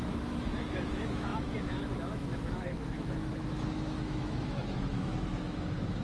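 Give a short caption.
Car engines running as cars drive slowly past at low speed.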